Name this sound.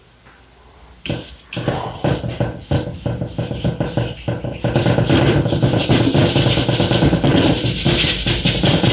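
paintbrush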